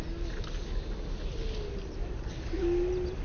Unnamed Road, Louth, UK - grey seals soundscape ...
grey seals soundscape ... generally females and pups ... parabolic ... bird calls ... pipit ... crow ... pied wagtail ... skylark ... all sorts of background noise ...
England, United Kingdom, 3 December 2019